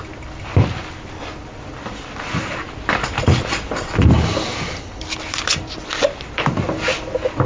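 Handling sounds in a small room: scattered knocks and clicks of objects being picked up and set down. There is one heavier thump a little past three and a half seconds in, then a run of small clicks and rustles near the end.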